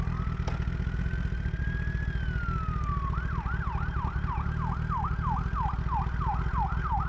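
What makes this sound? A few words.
siren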